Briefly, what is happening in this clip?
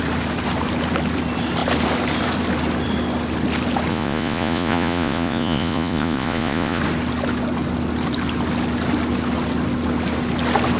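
A small boat's motor running with a steady hum, and water splashing and rushing along the hull as the boat moves across the lake.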